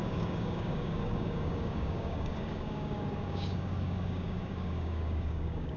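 Caterpillar 3208T turbo-diesel V8, rear-mounted in a Denning Landseer coach, heard from inside the passenger cabin while the bus drives. About two seconds in, the engine note drops lower and its drone grows stronger. There is a short hiss just past halfway.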